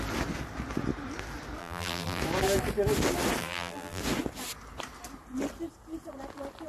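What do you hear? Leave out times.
Scattered knocks and handling noises.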